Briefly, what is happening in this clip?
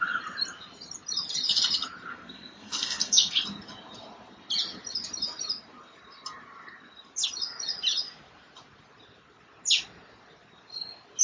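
House sparrows chirping: many short, high chirps and quick runs of chirps, off and on throughout.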